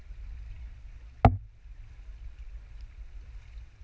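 Pool water sloshing around a camera held half-submerged at the surface, a steady low rumble, with one sharp knock about one and a half seconds in.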